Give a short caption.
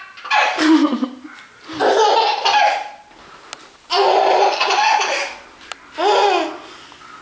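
Hearty laughter in about half a dozen bouts with short pauses between, the first a brief rising squeal.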